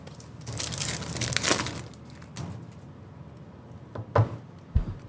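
Hands handling trading cards and card packs on a table: a crinkling rustle from about one to two seconds in, then two light taps near the end.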